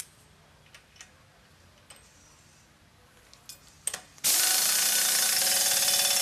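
Pneumatic impact wrench spinning down a mud motor's propeller nut, in one loud, steady run of a little over two seconds that starts near the end and cuts off sharply. A few light clicks and knocks of parts being handled come before it.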